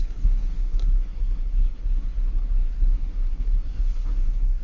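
A loud, steady low rumble with a few faint ticks.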